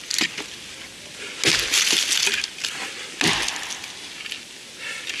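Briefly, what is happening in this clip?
Hatchet chopping a dry wooden branch held against a log.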